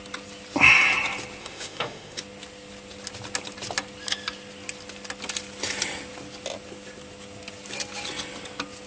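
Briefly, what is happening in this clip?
Screwdriver prying and scraping at a bolted metal hose clamp.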